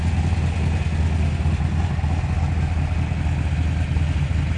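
Ford XD Falcon's engine rumbling steadily at low revs as the car rolls slowly past, a tough sounding note.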